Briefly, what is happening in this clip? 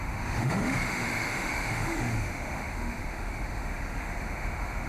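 Dodge Charger Daytona's 5.7-litre HEMI V8 being free-revved at standstill: repeated blips of the throttle, each rising in pitch and falling back to idle.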